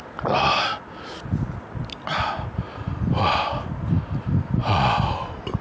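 A man breathing out heavily in four loud sighs about a second or so apart, the first the loudest. He is worn out by the heat after pitching a tent.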